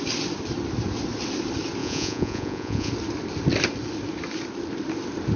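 Crinkling of foil gift wrap and handling of a cardboard toy box, in short crackly bursts with one sharp click about three and a half seconds in, over a steady background hum.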